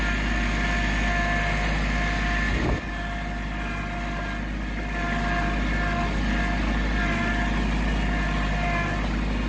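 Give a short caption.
Compact tractor's engine running steadily at an even pitch.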